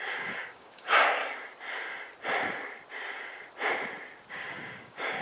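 A man breathing hard and fast close to the microphone, a short noisy breath roughly every three-quarters of a second, winded after climbing at high altitude.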